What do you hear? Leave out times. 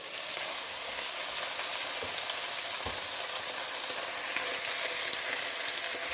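Chicken pieces frying in oil in a pan.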